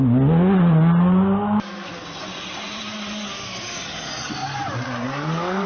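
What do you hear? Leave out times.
Rally car engines at full attack. One car's engine revs hard and loud, rising and falling with throttle and gear changes.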